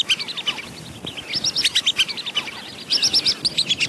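Wandering whistling ducks calling: rapid series of short, high whistled notes, several a second, in repeated bursts.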